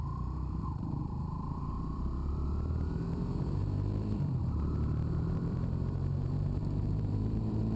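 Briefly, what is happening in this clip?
Motorcycle engine running under way on a wet road, a heavy low drone.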